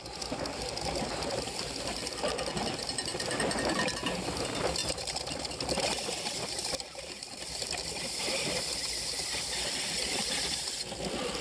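Cyclocross bike rattling and clattering as it rides over bumpy grass, picked up by a camera mounted on the bike, with a steady stream of small knocks that eases briefly about seven seconds in.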